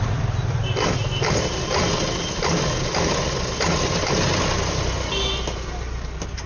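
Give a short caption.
Cloth strips rustling and clicking as they are handled, over a low steady rumble.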